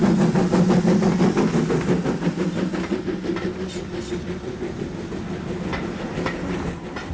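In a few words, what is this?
steam locomotive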